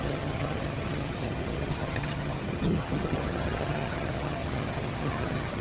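Swimming pool deck ambience: a steady bed of background noise with spectators' and officials' voices, and a brief low thump about two and a half seconds in.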